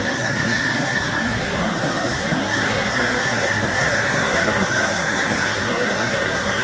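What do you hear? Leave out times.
Propane jet burner under a crawfish boil pot, roaring steadily at full flame.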